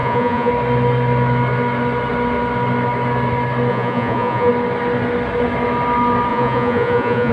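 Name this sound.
machinery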